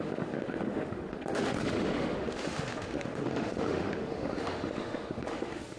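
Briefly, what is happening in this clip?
Fireworks and firecrackers going off without a break: dense crackling with sharp bangs, a couple of long hissing bursts, and faint short whistles.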